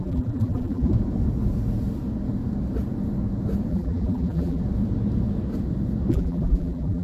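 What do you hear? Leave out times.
Road noise of a moving car heard from inside the cabin: a steady low rumble with tyre hiss on a wet road.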